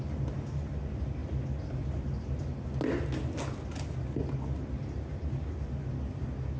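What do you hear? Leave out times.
Flour being poured from a plastic storage box into a glass mixing bowl on a kitchen scale: a few sharp knocks and clicks.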